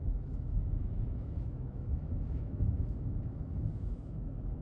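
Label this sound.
car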